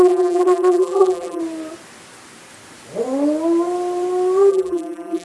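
A beagle howling twice. Each howl swoops up in pitch, holds for about two seconds with a slight waver, then sags at the end, with a short pause between. The dog is howling along with a civil defense emergency siren.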